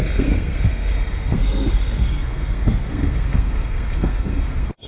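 Car cabin noise while the car waits in rain traffic: a steady low rumble with soft knocks about every second and a half. It cuts off abruptly near the end.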